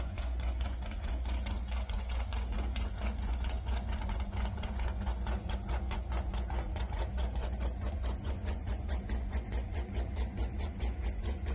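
Race boat engine idling through open chrome headers, a loud, steady rumble with a rapid, even pulsing beat.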